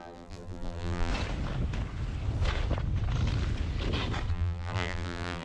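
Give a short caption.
Wind rumbling on a helmet-mounted microphone while skis hiss and scrape through soft snow in repeated bursts, one per turn, on a steep descent.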